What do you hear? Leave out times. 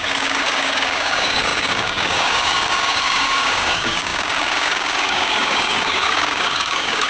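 Hercules cordless drill driving a hole saw through a steel bracket: a steady run of the motor and the saw teeth cutting metal, with a few faint squeals.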